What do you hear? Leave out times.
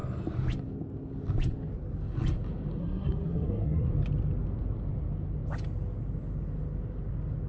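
Steady low hum of a small boat engine running.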